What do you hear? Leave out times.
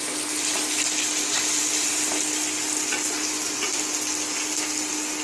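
Chopped onion sizzling in hot oil with whole spices and cumin in a nonstick kadai, stirred with a spatula that scrapes and taps the pan now and then.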